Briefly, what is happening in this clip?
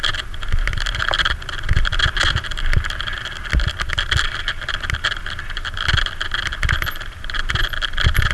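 Mountain bike riding down a gravel trail, recorded from a helmet camera: steady rumble of tyres on loose stones and wind on the microphone.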